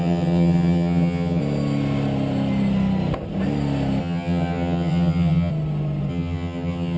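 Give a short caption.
Holden V8 Supercar's V8 engine under hard racing load, heard from inside the stripped race-car cabin.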